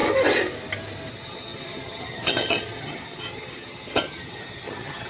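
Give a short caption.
Metal spoon stirring and scraping through rice and broth in an aluminium cooking pot, with a few sharp clinks of the spoon against the pot later on.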